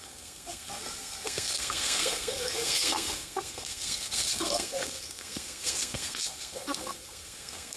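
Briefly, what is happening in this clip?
Chickens clucking softly in many short, repeated calls, with scattered faint clicks and rustles of scratching as they forage.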